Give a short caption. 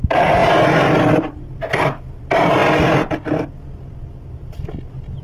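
Large metal spoon scraping thick, flaky frost off the inside of a freezer.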